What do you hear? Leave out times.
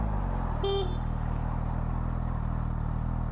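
Motorcycle engine running under the rider.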